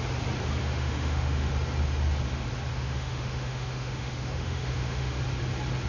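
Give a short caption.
Steady low mechanical hum with a deeper rumble underneath.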